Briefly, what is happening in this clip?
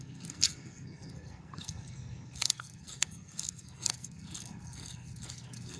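Fish being cleaned and cut against an upright blade: irregular scraping and clicking, with bangles clinking on the wrists.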